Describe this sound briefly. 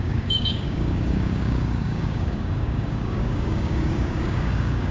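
Steady low rumble of engine and road noise while riding through busy city traffic of motorbikes and tuk-tuks.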